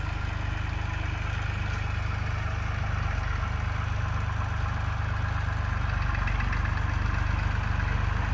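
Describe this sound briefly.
Small red tractor's engine running steadily as it pulls a two-row corn planter across tilled soil.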